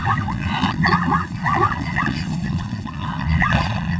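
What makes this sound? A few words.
animal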